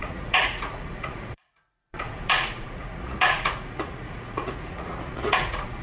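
Kitchen knife slicing a block of clear, firm soap on a wooden board: a series of separate crisp clicks about a second apart as the blade cuts through and meets the board. The sound drops out completely for about half a second near the two-second mark.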